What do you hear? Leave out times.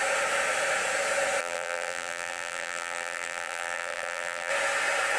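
A 230-volt electric air blower running steadily, inflating a chamber of a foldable inflatable dinghy through its valve: an even rush of air over a steady motor tone.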